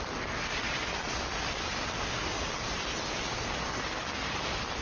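Heavy rain falling steadily on an umbrella overhead and the wet street.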